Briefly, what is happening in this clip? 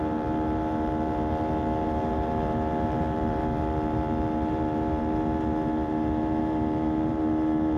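Airbus A320 cabin noise in flight: the jet engines' loud, steady drone heard inside the cabin, a strong hum with several steady tones over a rushing noise.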